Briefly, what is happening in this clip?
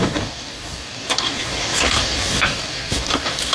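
Old wooden outhouse being taken apart by hand: irregular knocks, clatters and scrapes of boards and roofing being pried loose and dropped, a few of the hits ringing briefly.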